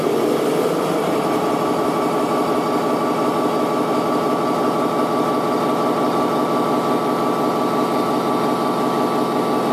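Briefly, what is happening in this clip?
Milling cutter on a CNC machining centre's horizontal spindle taking a heavy, high metal-removal-rate cut in a metal workpiece: a loud, steady pitched whine from the cutter teeth over a grinding rasp, unchanging as the cut goes on.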